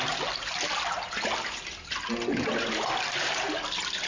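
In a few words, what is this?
water slosh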